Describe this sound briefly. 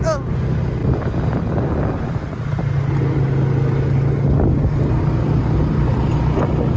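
Four-wheeler (ATV) engine running steadily while riding along a dirt trail.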